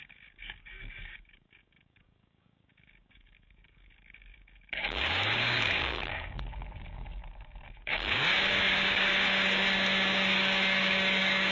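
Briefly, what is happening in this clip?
Radio-controlled model airplane's motor and propeller, heard from a camera on board close to the prop.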